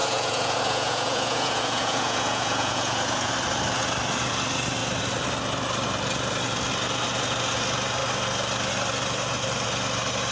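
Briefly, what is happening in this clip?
Small petrol engine of a walk-behind fodder reaper running steadily while its cutter bar mows dry grass.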